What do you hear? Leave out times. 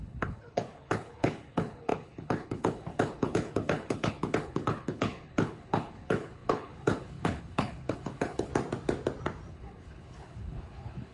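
Percussive massage.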